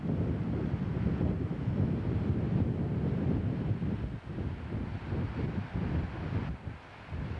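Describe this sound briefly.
Small waves breaking on the shore, a steady hiss of surf.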